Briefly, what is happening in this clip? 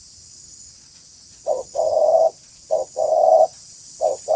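Spotted dove cooing.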